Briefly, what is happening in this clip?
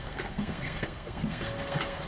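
Large diesel city bus idling at a stop, heard from inside the cabin as a low steady rumble, with another bus pulling away outside.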